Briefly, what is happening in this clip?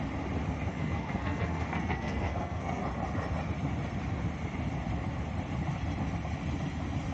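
Indian Railways passenger express hauled by a WAP-4 electric locomotive approaches.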